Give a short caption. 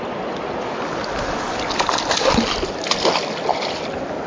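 Steady rush of a fast, high river, with scattered short splashes and knocks as a hooked trout thrashes at the surface near the bank.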